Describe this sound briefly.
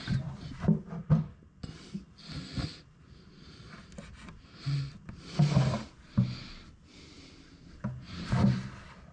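Hands working on parts for the waterer: irregular knocks and clicks with short scraping or rubbing strokes.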